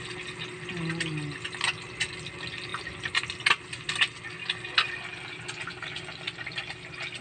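Eggs frying in hot oil in a stainless steel pan: a steady sizzle with frequent sharp pops and crackles.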